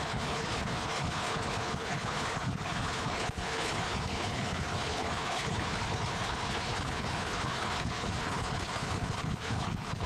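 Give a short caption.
CASA 212-400's twin turboprop engines running on the ground, a loud steady propeller and engine drone.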